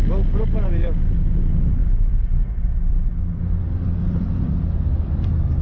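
Steady low rumble of wind buffeting a bike-mounted camera's microphone while riding a highway shoulder, mixed with road noise from motor traffic passing close by.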